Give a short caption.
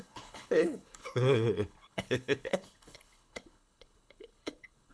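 A man laughing hard in irregular bursts, with breaths between them.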